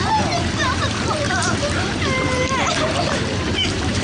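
Indistinct voices of people talking at a distance, too faint to make out words, one voice holding a note for about half a second near the middle, over a steady low rumble.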